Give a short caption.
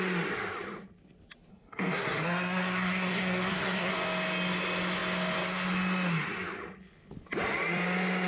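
Stihl carving chainsaw running at high revs while cutting wood, trimming bark and roughing out a tail on a small log. It runs in four long bursts with short breaks between them.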